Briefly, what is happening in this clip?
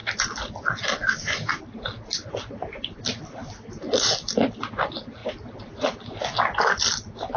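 Close-miked chewing and crunching of a spicy Thai rice-noodle salad with raw vegetables and herbs.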